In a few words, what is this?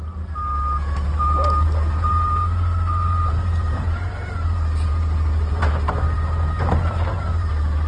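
garbage truck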